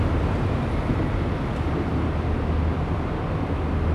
Sec., Dongmen Rd., East Dist., Tainan City - Train traveling through
Next to the railway, Traffic sound, Train traveling through
Zoom H2n MS+XY